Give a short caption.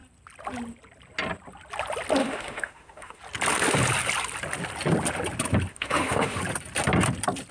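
Irregular water splashing and sharp knocks against a small wooden boat while a fishing handline is hauled in by hand.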